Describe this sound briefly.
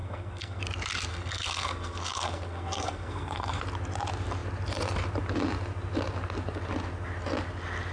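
Close-miked eating sounds: a person chewing and crunching on chicken.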